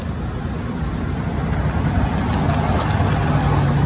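A motor vehicle's engine running close by, getting steadily louder, with a steady low hum coming in about two and a half seconds in.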